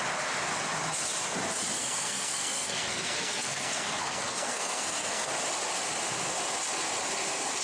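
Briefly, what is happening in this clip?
Packing-line machinery running: roller conveyors carrying cartons and the carton-handling machines give a steady, loud mechanical noise with scattered clicks and knocks.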